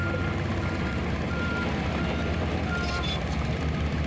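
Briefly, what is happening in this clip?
Diesel engines of a Shantui DH17C2 crawler bulldozer and dump trucks running steadily.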